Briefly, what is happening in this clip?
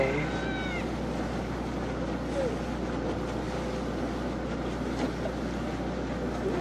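A boat's motor running steadily.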